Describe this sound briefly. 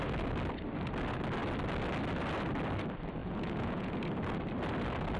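Loud, steady wind buffeting the microphone of a camera carried downhill by a moving skier.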